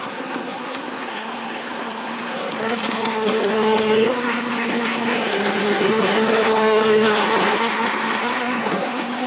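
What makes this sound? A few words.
RC boat engine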